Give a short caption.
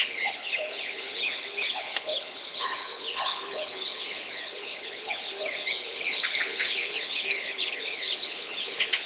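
Many birds chirping and calling at once, with short, quick notes overlapping throughout.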